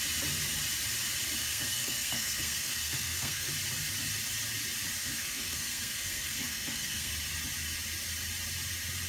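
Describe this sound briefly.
Hydraulic car lift lowering a car, its release valve giving a steady hiss that eases slightly as the car comes down.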